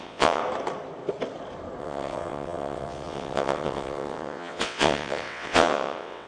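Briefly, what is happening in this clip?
Skateboard wheels rolling over concrete, broken by a dozen or so sharp cracks of tails popping and boards landing during tricks.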